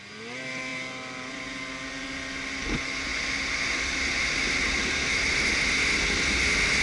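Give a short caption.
Snowmobile engine running steadily along the trail.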